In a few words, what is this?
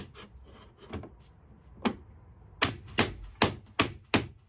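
hammer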